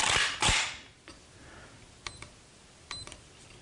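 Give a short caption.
Kalashnikov rifle being dry-fired for a trigger-pull measurement with a trigger gauge.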